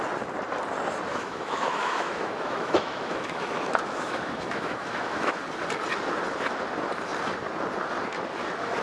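Ice hockey skates scraping and gliding over rink ice in a steady hiss, with a few sharp clicks on the ice, the loudest about three seconds in.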